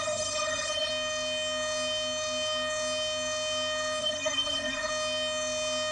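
High-speed spindle of a DATRON neo+ CNC milling machine whining at one steady pitch, with a fainter lower tone pulsing a few times a second underneath.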